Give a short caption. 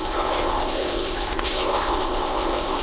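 Hand wet-sanding of an aluminium plate lubricated with WD-40: abrasive paper rubbing back and forth in scratchy, hissing strokes, in runs with brief pauses, over a steady low hum. The sanding deburrs the plate and smooths its surface.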